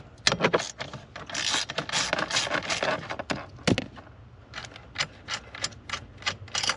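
Ratchet wrench clicking as a 10 mm bolt is loosened, in short runs of sharp metallic clicks with a rougher rattling stretch in the middle and a run of about three or four clicks a second near the end.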